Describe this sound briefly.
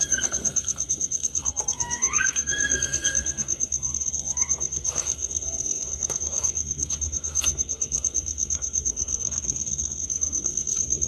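A cricket chirping in a steady, fast-pulsing high trill, over soft clicks and smacks of hands mixing and eating rice and egg curry from steel plates.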